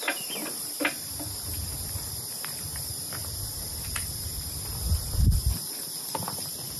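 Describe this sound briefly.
Scattered light knocks and clanks of wheel work.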